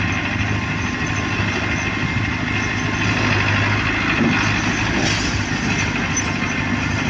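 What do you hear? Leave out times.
Tractor diesel engine labouring under a heavy trolley load of sugarcane, a steady low drone that grows louder as it comes closer.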